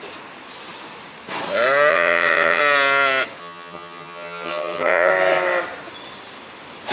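Adult sheep bleating twice: a long, low bleat of about two seconds, then a shorter one a second later.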